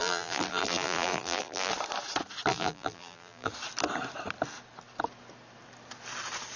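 Plastic bag and paper firework wrappers being handled, crinkling and rustling in a string of short crackly noises, loudest about a half and one and a half seconds in.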